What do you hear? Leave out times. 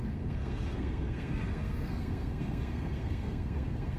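Freight train cars of a manifest train rolling past: a steady, loud rumble of wheels on rail, with a few faint brief high squeals from the wheels.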